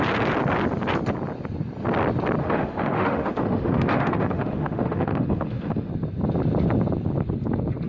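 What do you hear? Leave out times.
A 15-inch-gauge Romney, Hythe & Dymchurch Railway steam locomotive working a passenger train past.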